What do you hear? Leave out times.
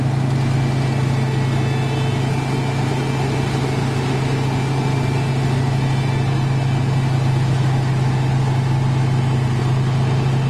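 New Holland CX8070 combine harvester running steadily under load while threshing wheat: a loud, even drone of its engine and threshing machinery with a strong low hum.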